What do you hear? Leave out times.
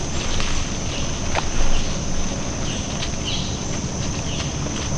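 Insects droning in one steady high buzz.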